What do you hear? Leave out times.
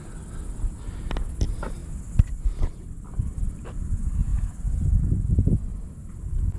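Insects droning steadily at a high pitch, under low, uneven wind rumble on the microphone and a scatter of short clicks and scuffs.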